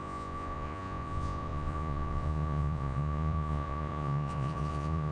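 Subway train rumbling along the tracks, the rumble swelling after about a second and a half, with a few sharp clicks near the end from wheels striking rail joints. A steady high whine runs underneath.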